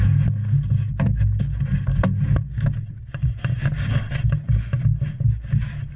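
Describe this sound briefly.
Water rushing and slapping along the wooden hull of a sailing longboat under way, heard right at the waterline, with a steady low rumble and many irregular knocks.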